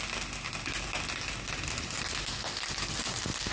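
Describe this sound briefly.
Spatula stirring and turning fried rice in a nonstick frying pan.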